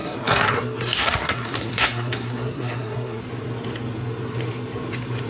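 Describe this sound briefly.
Sheets of paper rustling and crackling as they are handled.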